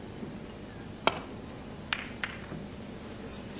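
Snooker balls clicking: one sharp click about a second in, then two quick clicks close together a second later, over a steady hiss.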